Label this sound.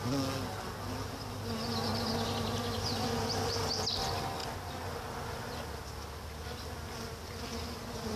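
bee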